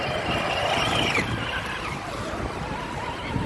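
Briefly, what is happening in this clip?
Electric motor and gearbox whine of an Axial SCX10 RC crawler, rising and falling in pitch with the throttle as it crawls through mud.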